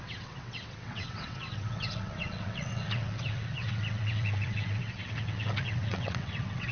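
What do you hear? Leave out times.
Wild birds chirping and calling in the distance: scattered short high notes.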